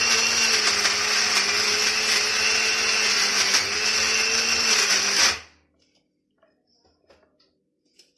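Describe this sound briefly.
Kenstar mixer grinder running in pulses, grinding wood apple pulp with jaggery and cardamom into a thick paste without water.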